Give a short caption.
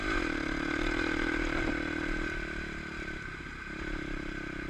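Kawasaki KLX 250 single-cylinder four-stroke engine carrying the bike along a dirt track.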